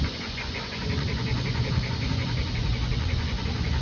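A dog panting in a fast, steady rhythm.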